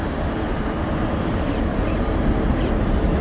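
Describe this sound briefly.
Jet airliner engine noise: a steady low rumble.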